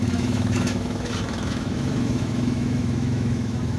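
A motor running steadily at constant speed, a low even drone, with a few light taps.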